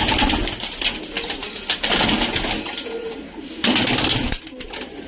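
Domestic fancy pigeons cooing in a loft, with three short bursts of rustling noise.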